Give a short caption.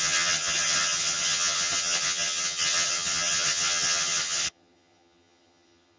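Electric arc welding: a brief hiss.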